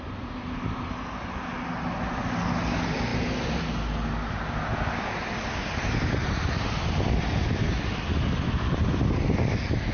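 Cars driving past on a wet road. Their tyre noise swells and fades as each goes by, once about a third of the way in and again later on.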